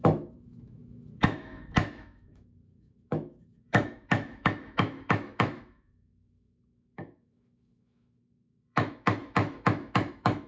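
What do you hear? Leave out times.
Claw hammer striking a scrap 2x4 wood block laid on a wooden desk, driving a stuck desk grommet down into its hole. A few separate blows.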